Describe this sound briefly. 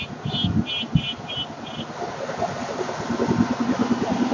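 Background street noise.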